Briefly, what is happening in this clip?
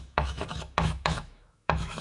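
Chalk writing on a chalkboard.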